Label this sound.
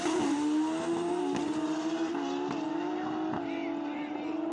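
motorcycle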